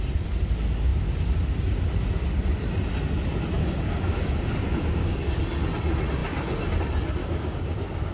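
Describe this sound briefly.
Freight train's tank cars rolling past.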